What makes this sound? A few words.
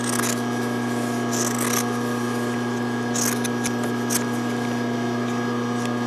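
scissors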